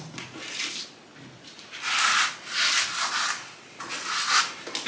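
Paper CD booklet and clear plastic CD case being handled: four bursts of rustling and plastic rubbing, loudest in the middle. The sound cuts off suddenly shortly before the end.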